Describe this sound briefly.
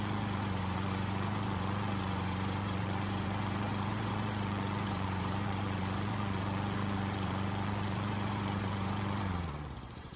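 Toro Recycler push mower's small four-stroke engine: a few short pulls on the starter cord.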